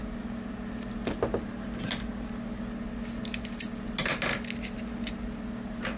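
Thin nickel strip being pushed and worked through the slots of a small 3D-printed plastic part by hand: scattered small clicks and scrapes, most of them around the middle, over a steady low hum.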